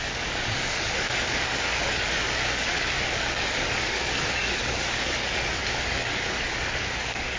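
Live audience applauding, starting all at once and slowly dying away near the end.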